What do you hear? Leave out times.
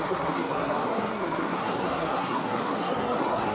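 Steady rush of river water flowing.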